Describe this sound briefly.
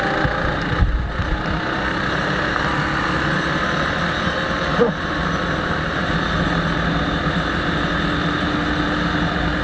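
Go-kart engine running on a lap, heard from aboard the kart, its pitch rising and falling as the kart accelerates and slows through the corners.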